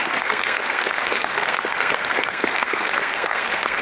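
Large audience applauding, many hands clapping steadily.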